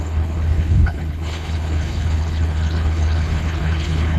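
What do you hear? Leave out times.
Passing passenger train on a curving ghat line.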